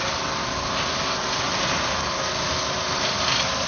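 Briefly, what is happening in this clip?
Hualand 0890 round baler with cutter, tractor-drawn, working through cornstalks.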